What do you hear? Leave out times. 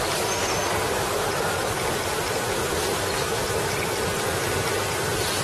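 Steady, faint background hiss, with scattered faint high ticks.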